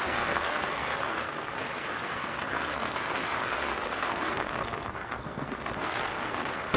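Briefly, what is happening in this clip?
Steady rushing air and road noise from moving along a city street.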